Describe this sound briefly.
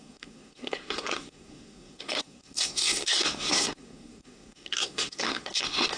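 Small cardboard skincare boxes being handled and opened, with the product pulled out: five short bursts of rustling and scraping packaging.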